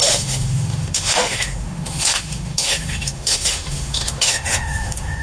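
A metal spoon stirring and scraping dried cacao beans in a black pan as they dry-roast over a wood fire: irregular scrapes and clinks of spoon and beans against the pan, with a low rumble underneath.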